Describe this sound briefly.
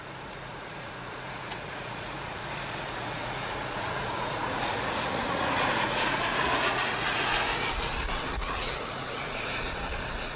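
Radio-controlled model jet aircraft flying overhead.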